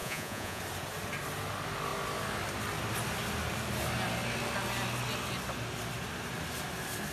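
Low engine rumble of a passing motor vehicle, swelling about halfway through and then easing off, with people's voices in the background.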